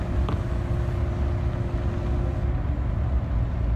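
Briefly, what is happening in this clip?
Vehicle engines running.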